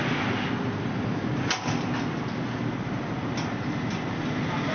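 Steady background rumble of passing road traffic, with one sharp click about a third of the way in and a couple of faint ticks later.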